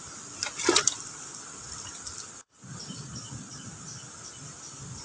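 Steady rush of a fast-flowing river, with one brief sharp noise about half a second in. The sound drops out completely for a moment just past halfway.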